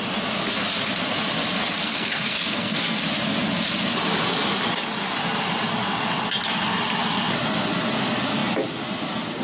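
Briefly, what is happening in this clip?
Large wok of water at a rolling boil giving a steady rushing noise, with a metal skimmer knocking and scraping against the wok as meat pieces are dropped in and stirred.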